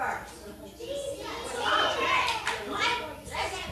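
Children's voices chattering indistinctly in a hall, with one voice louder about two seconds in.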